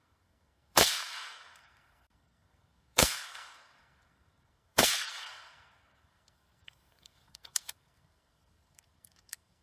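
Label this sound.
rifle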